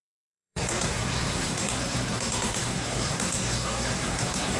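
Dead silence for the first moment, then faint, irregularly spaced keystrokes on a computer keyboard over a low electrical hum.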